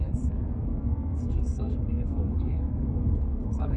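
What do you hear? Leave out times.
A woman singing inside a moving car's cabin, her wavering voice over the steady low rumble of road and engine noise.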